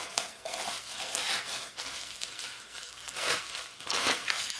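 Crinkling and rustling of a small gift tag and packaging being handled, in irregular bursts with a couple of louder rustles near the end.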